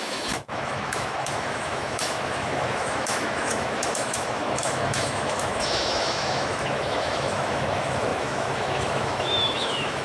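Downy woodpecker pecking and picking at loose madrone bark: a string of irregular sharp taps in the first half, over a faint outdoor hiss. One short high bird note sounds near the end.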